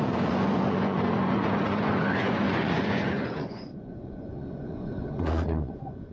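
Pickup truck driving on the road: steady engine hum with road and tyre noise, which drops abruptly to a quieter drone about three and a half seconds in. A brief loud whoosh comes a little over a second later.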